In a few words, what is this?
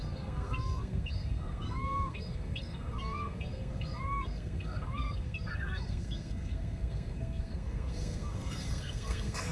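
bird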